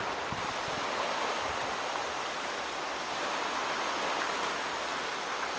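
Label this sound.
sea waves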